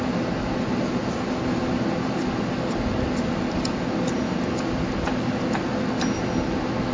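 Husqvarna 450 chainsaw clutch being threaded by hand onto the crankshaft over a new clutch drum: a dozen or so faint, light metallic clicks spread over several seconds, over a steady low hum.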